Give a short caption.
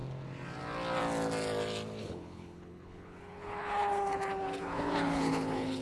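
Grand Am race cars passing one after another through a corner, each engine rising in pitch as the car accelerates, with gear changes breaking the note. The sound swells and fades as each car goes by.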